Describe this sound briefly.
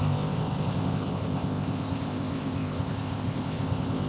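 Car engine running at low speed with a steady low hum.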